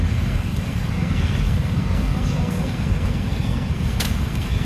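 Forest ambience: a steady low rumble on the microphone with a few faint, short high chirps scattered through it and one sharp click about four seconds in.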